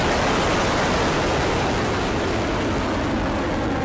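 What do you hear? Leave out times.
Rocket Lab Electron rocket's nine Rutherford first-stage engines at liftoff: a steady, rushing noise that eases slightly as the rocket climbs away from the pad.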